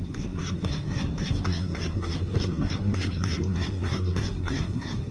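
Domestic cat purring: a steady low rumble with a fast, even flutter.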